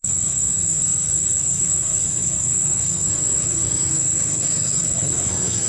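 Steady, high-pitched drone of insects, one unbroken tone with no pauses, over a low rumble; the sound drops out for a moment right at the start.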